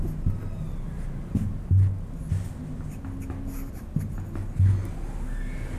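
Tailor's chalk scratching across lawn fabric as a curved cutting line is marked, with light clicks and two soft low thumps, one a little before the middle and one near the end.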